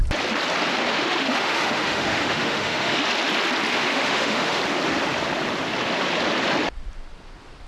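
Wind buffeting the microphone on a sea kayak under way for about a second. Then, after a sudden cut, a steady hiss of small waves washing on a sand-and-shingle beach, which drops away near the end to faint wind.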